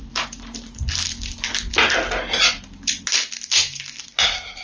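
Scissors cutting the wrapping on a stack of new stretched canvases: irregular crinkling and rustling with several sharp snips.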